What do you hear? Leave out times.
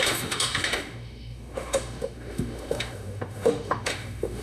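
10 HP Briggs & Stratton engine being turned over slowly by hand through its freshly mounted generator.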